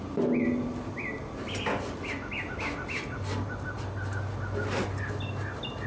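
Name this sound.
bird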